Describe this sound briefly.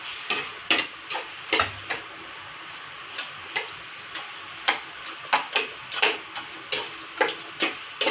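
Wheat-flour pua fritters deep-frying in hot oil in an iron kadhai: a steady sizzle, with frequent sharp clicks and scrapes of a perforated steel skimmer against the pan.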